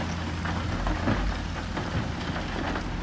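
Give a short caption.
Heavy earthmoving machine's engine running steadily under load.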